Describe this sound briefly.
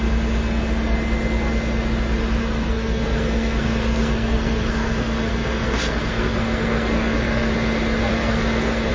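Steady mechanical hum of a running machine: a constant low droning tone over a deep rumble, with a few faint clicks.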